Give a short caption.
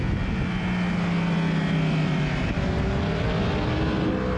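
Yamaha YZF-R1 inline-four sport-bike engine at racing speed: it pulls hard through several quick upshifts.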